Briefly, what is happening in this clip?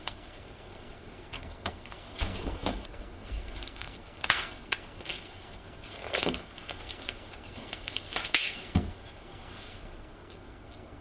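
A thin plastic bag crinkling as it is set into a plastic jug.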